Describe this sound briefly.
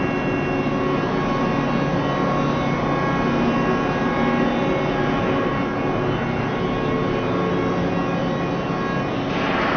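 Mori Seiki NL3000MC CNC lathe running, giving a steady machine hum of motors, pumps and fans made of many held tones, with a few brief swells of hiss.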